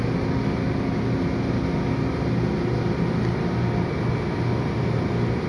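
Steady background hum aboard a ship: a low machinery drone under an even rush of ventilation air, unchanging throughout.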